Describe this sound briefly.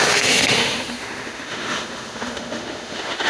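Mountain bike tyres crunching and scraping over loose rocky gravel as riders descend past, one after another: a series of rising and falling swells of crunching noise.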